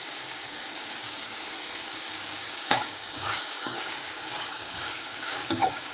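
Chicken pieces sizzling in a frying pan while their released water cooks off, stirred now and then. There is a sharp knock against the pan about two and a half seconds in, and a couple of lighter ones near the end.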